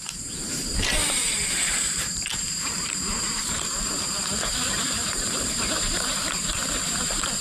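Steady high-pitched drone of insects in two bands, with scattered sharp clicks and ticks, the loudest just after the start and about two and a half seconds in, and a brief rustle about a second in.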